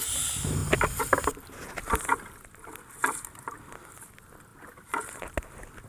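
Wet nylon gill net being hauled by hand over the wooden side of a small outrigger boat: scattered irregular soft knocks and drips against the hull and water, with a louder rustling stretch about half a second in.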